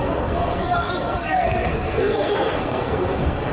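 A football being kicked and bouncing on a hard outdoor court during a run at goal and a shot: sharp knocks about a second in and about two and a half seconds in, with players calling out between them.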